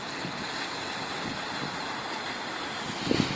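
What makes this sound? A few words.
wind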